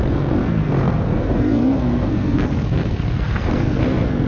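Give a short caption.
Motocross bike engine heard close from on board at race pace, its pitch climbing and dropping again several times as the rider works the throttle and gears.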